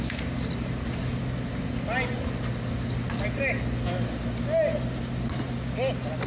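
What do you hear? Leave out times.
A basketball bouncing now and then on a hard outdoor court, with players' voices calling out across the court over a steady low hum.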